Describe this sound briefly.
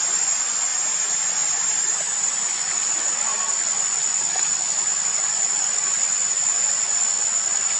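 Steady chorus of insects in the surrounding forest: one continuous high-pitched buzz over an even hiss, unchanging throughout.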